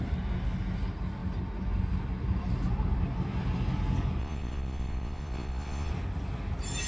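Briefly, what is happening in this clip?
Diesel freight locomotive rolling slowly past with its engine running, the low drone growing stronger as the locomotive comes alongside.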